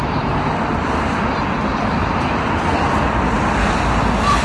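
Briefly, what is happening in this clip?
Wind buffeting a phone's microphone outdoors.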